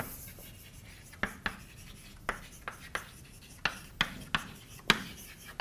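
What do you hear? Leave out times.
Chalk writing on a blackboard: a faint string of irregular taps and scratches as the chalk strikes and drags across the board.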